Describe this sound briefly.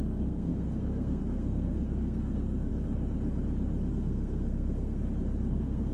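A Volvo EWR150E wheeled excavator's diesel engine runs steadily under working load, heard from inside the cab as a constant low drone while the bucket spreads sand fill.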